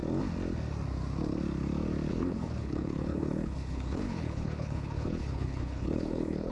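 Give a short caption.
Enduro dirt bike engine running under load, its revs rising and falling with the throttle, with the bike rattling and knocking over rough, rocky ground.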